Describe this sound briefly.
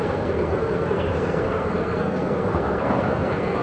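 Steady low engine rumble, even and unbroken.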